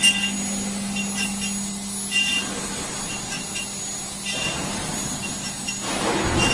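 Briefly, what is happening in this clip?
CNC engraving and milling machine running.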